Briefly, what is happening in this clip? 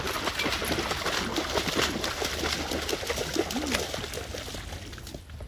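A retriever dog running and splashing through shallow water, the splashes dense and continuous.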